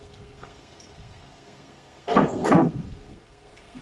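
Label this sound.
rag wiping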